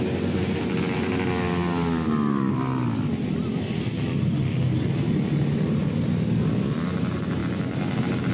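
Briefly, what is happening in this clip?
Many motorcycle engines running as a convoy of motorcycles rides past.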